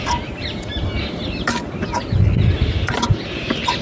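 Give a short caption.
Small birds chirping and twittering throughout.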